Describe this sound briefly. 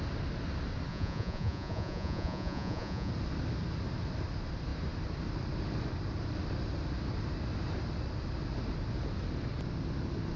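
KTM 1290 Super Duke R's V-twin engine through an Austin Racing exhaust, ridden at speed.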